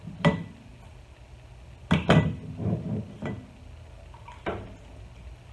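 A handful of sharp knocks and clinks from a glass pint jar and canning funnel as pieces of par-cooked chicken breast are dropped and pushed into the jar, the loudest pair about two seconds in.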